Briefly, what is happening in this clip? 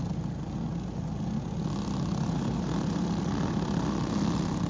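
Several small racing kart engines idling together in a steady drone.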